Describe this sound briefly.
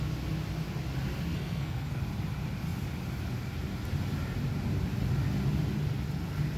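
A steady low mechanical hum, like a running motor or engine.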